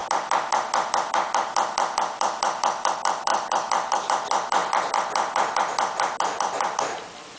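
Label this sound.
engraving hammer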